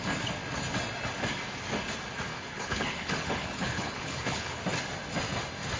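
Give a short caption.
Passenger coaches of a long-distance train rolling past, their wheels clacking over the rail joints again and again.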